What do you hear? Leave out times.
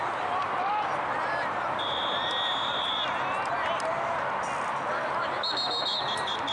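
Sideline chatter and crowd voices murmuring at a football field, with referee's whistle blasts.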